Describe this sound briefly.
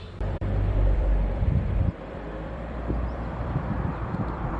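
Outdoor ambience.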